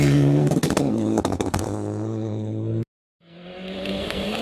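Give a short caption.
Rally cars at speed on a gravel stage, four short passes one after another, among them a Subaru Impreza and a Mitsubishi Lancer Evolution: engines revving hard, with steps in pitch at gear changes. Each pass cuts off abruptly.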